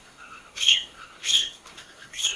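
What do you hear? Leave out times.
A dog whining.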